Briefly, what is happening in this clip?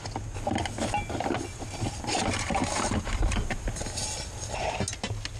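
Irregular clinks and knocks of camping cookware, jars and bottles being rummaged through in a wooden drawer, as a small cook pot is lifted out and a rice pouch handled.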